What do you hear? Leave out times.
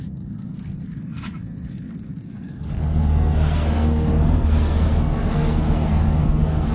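Small motorboat's engine idling with a low rumble.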